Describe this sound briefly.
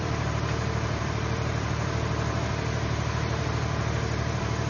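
Hydraulic car-scrap baler's power unit running with a steady low drone while its grab crane works.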